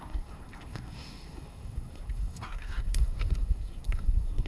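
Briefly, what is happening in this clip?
Water sloshing and splashing around a wading angler as a hooked fish is brought in on the rod, over a steady low rumble, with a few short splashes and clicks.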